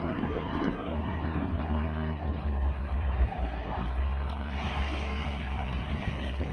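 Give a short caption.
Steady low rumble of ship engines working across the water, mixed with wind on the microphone.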